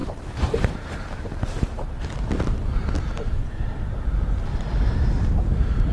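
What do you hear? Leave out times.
Steady low rumble of wind on the microphone and water against a small fishing boat on choppy water.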